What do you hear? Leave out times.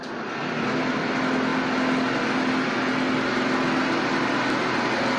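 TUPO 9 automatic wall-plastering machine running as it spreads mortar on the wall.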